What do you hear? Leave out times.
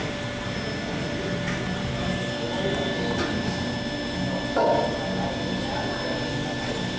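Gym room sound: a steady machine hum and a high whine, with voices talking in the background.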